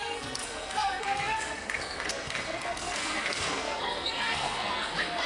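Players and spectators calling out in a gymnasium, with the thuds of a ball bouncing on the hardwood floor now and then.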